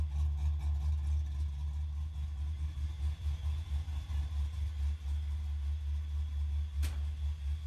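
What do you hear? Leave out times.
1988 Mustang GT's 5.0 L small-block Ford V8, on a Holley Terminator fuel-injection kit with a Trick Flow cam, idling with a loud, uneven pulsing rumble. It is running before its dyno tune, and the owner says it is not yet right, timing included.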